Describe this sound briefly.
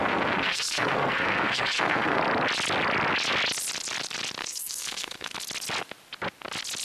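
Handling noise on a phone's microphone.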